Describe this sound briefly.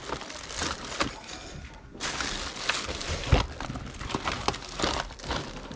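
Household items being handled and rummaged through, giving scattered clicks, knocks and rustling, with indistinct voices in the background.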